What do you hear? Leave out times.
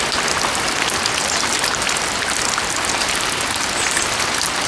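Steady falling-water noise like rain, dense with small sharp drop ticks.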